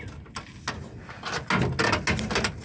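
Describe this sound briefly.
Irregular sharp metallic clicks and knocks from a Chevy Silverado spare-tire door lock cylinder's outer ring being squeezed together and seated in the steel bumper hole.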